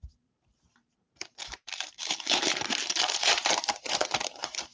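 The foil wrapper of a Donruss football trading-card pack being torn open and crinkled by hand. It starts about one and a half seconds in as a dense run of crackles.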